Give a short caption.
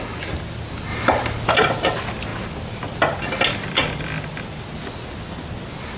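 Scattered light metallic clicks and clinks of a hand wrench working the brake-line compression fittings on a brake master cylinder as they are tightened.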